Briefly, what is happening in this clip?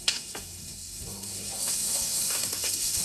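Hot oil sizzling in a non-stick frying pan as julienned carrot sticks are tipped in among sliced onion.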